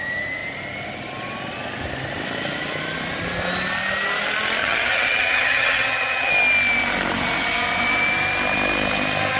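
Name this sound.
RC helicopter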